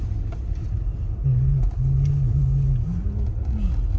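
Steady low rumble of a car's engine and tyres heard from inside the cabin while driving. A low held tone comes and goes a few times in the middle, rising in pitch near the end.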